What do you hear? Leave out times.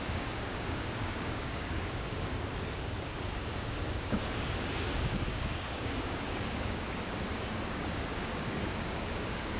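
Burney Falls, a tall waterfall, pouring into its plunge pool close by: a steady, even rush of falling water, with a few brief knocks.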